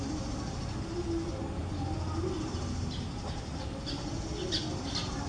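Steady outdoor background rumble with a slowly wavering low drone, and a handful of short, high, bird-like chirps in the second half.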